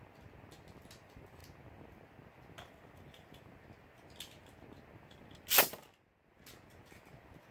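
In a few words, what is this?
spinning top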